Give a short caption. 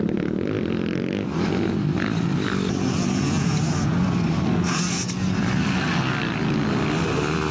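Motocross bike engines revving as the bikes ride the dirt track, their pitch rising and falling again and again with the throttle.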